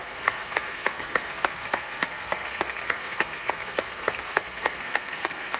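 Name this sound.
audience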